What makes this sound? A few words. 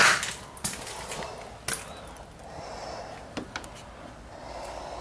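wooden door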